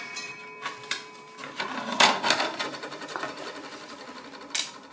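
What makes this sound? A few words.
table saw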